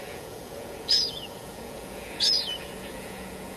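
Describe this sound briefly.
Steady rain falling.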